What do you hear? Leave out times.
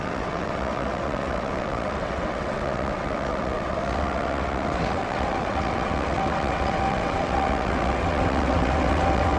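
JNR Class DE10 diesel-hydraulic locomotive moving slowly past on the near track. Its engine and transmission note climbs in pitch and grows loudest as it passes.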